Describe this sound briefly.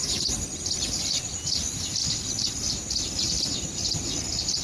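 Steady high-pitched insect trill, with birds chirping over it.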